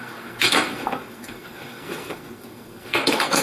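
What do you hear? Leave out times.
Steel slotted wedges clinking against the metal studs of a fireworks mortar rack as they are set over the studs and tapped on.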